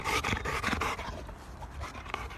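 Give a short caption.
Labrador retriever panting fast and hard, out of breath from running.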